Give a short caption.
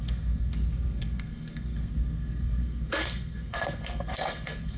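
Scattered plastic clicks and rattles of electrical connectors and wiring being handled and pushed into an e-bike's frame compartment.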